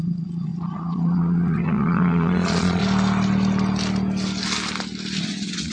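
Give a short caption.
An engine running steadily out of sight.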